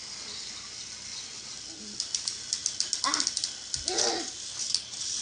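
Plastic Thomas toy trains and track clicking and rattling in quick irregular clusters as they are handled, starting about halfway through, with two brief vocal sounds among them.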